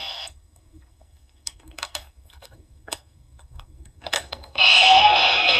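Radio-cassette player: a steady hiss cuts off half a second in, several clicks of its buttons follow, and a loud hiss comes back near the end.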